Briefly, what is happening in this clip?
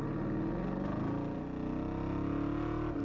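1974 Chevy Nova drag car's carbureted engine under acceleration, its pitch climbing through each gear and dropping at three upshifts.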